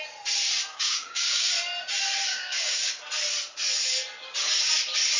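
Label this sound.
spray can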